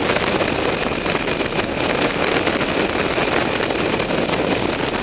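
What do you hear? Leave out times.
Steady wind noise buffeting the microphone of a quad bike riding at road speed, with the quad's engine and tyre noise running underneath.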